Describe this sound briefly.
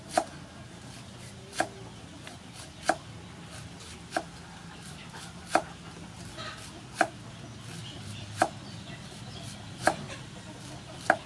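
Cleaver slicing an onion on a wooden chopping board.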